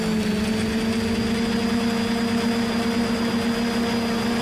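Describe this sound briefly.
DJI F450 quadcopter's brushless motors and propellers whining steadily, heard from the camera mounted on the airframe, over a rush of wind noise.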